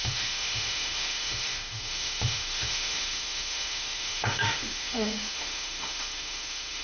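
Rice vermicelli noodles sizzling in a hot wok as they are stirred and folded with a spatula, with a steady hiss and a few short knocks of the spatula against the wok, the loudest about four seconds in.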